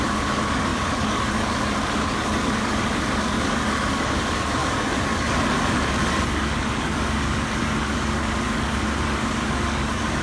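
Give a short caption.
Fire apparatus engines running steadily at a working fire, a continuous drone under a broad rushing noise.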